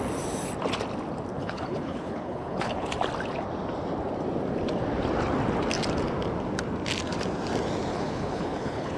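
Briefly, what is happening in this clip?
Surf washing and sloshing around a wading angler: a steady rushing of water with a few sharp clicks and splashes.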